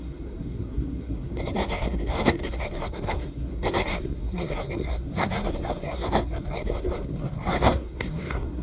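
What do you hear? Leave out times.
Sailor 1911 Professional Slim fountain pen nib scratching faintly across lined paper in short, irregular strokes with brief pauses as words are handwritten.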